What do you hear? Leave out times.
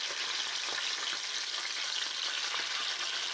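Pieces of burbot frying in hot oil in a pan: a steady sizzle with faint scattered crackles.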